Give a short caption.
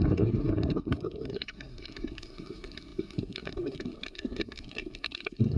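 Underwater scuba exhalation bubbles from a diver's regulator.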